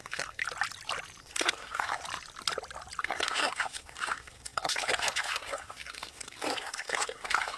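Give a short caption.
Hands washing a large snake in shallow river water.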